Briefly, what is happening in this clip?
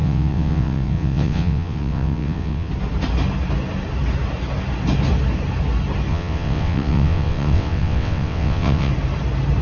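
Diesel railcar running along the line: a steady engine drone over the low rumble of wheels on rail, with a few faint clicks from the track.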